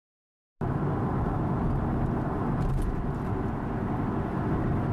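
Steady road and engine rumble heard inside the cabin of a moving C5 Corvette on run-flat tyres, with its V8 running, cutting in abruptly about a second in; the cabin is fitted with a sound deadener kit, and the meter reads about 79 dB. A few faint ticks sound near the middle as the car rolls over a bump.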